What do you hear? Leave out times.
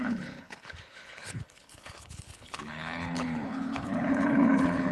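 Cows mooing.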